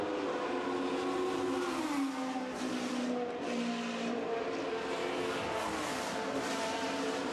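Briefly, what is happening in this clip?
Historic Formula One cars' engines running at high revs as the cars race past, several engines overlapping, with the pitch dropping away several times.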